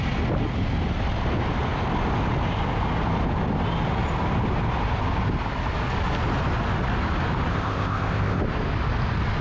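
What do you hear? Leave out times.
Steady rush of wind on an action camera's microphone while cycling, with motor traffic running alongside.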